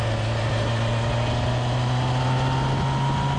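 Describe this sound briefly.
Honda CB1000R inline-four running through a G&G aftermarket exhaust with the baffle fitted, at a steady engine speed while riding.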